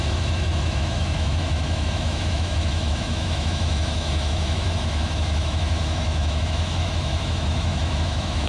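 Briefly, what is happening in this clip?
Diesel locomotive switching cars in a rail yard, heard from a distance as a steady low rumble.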